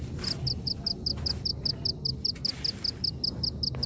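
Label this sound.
cricket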